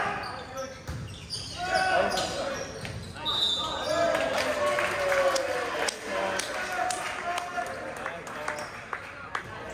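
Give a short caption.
Players and spectators shouting and talking in a large gym during a volleyball rally, with repeated thuds of the ball being struck and bounced.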